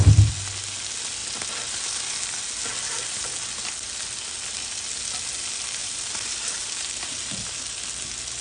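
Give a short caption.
Beef burger patties, onions and mushrooms sizzling on a flat stovetop griddle: a steady hiss, with a few sharp knocks and scrapes from a spatula as patties are lifted off.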